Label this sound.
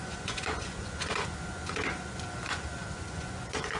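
clicks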